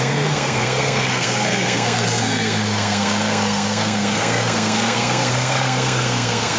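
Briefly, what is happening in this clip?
Four-cylinder off-road 4x4 truck engine revving under load through deep mud, its pitch rising and falling again and again as the throttle is worked.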